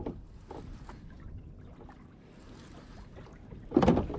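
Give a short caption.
Water lapping against a drifting fishing kayak's hull.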